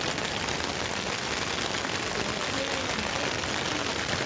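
Heavy rain pouring down: a steady, dense hiss of falling drops.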